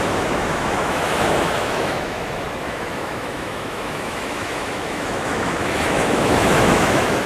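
Ocean surf breaking and washing up a sandy beach, surging louder near the start and again near the end as waves come in.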